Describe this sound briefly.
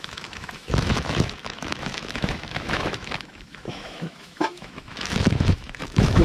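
Tall dry grass and leaves rustling and crackling as they brush against the camera moving through them, with low handling thumps.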